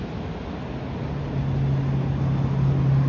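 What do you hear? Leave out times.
Street traffic, with the steady hum of vehicle engines.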